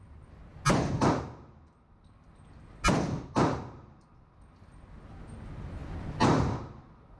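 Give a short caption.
About eleven pistol-calibre gunshots from a Glock 31 (.357 SIG) fired from a Micro Conversion Kit carbine chassis.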